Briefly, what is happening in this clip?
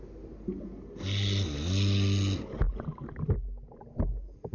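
Electric motor of a submerged RC boat humming under water in two short bursts.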